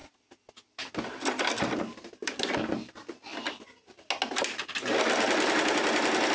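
Elgin Genius Plus+ domestic sewing machine stitching, first in short stop-start bursts, then running steadily from about four and a half seconds in. It is finishing a straight-stitch seam and backtacking to lock its end.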